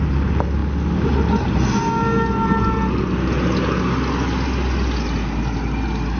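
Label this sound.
bus engine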